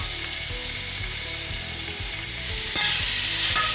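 Chicken thighs sizzling steadily on a hot cast iron grill pan. A sharp metal clack, the tongs striking the pan, comes about three seconds in, with a lighter one near the end.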